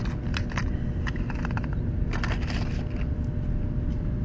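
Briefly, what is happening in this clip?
Plastic lure packages and a zip-top bag crinkling and clicking as they are handled, over a steady low rumble.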